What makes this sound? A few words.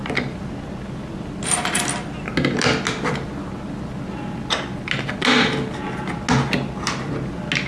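Lego bricks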